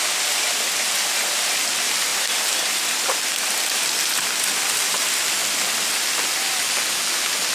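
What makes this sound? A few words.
fountain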